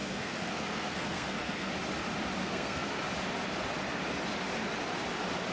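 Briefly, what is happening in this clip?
Double-headed steam train, A1 Pacific 60163 Tornado and GWR King class 6024 King Edward I, running in and passing close by with a steady rushing rumble and hiss.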